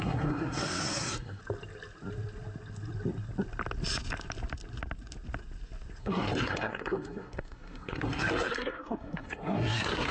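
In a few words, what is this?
underwater bubbles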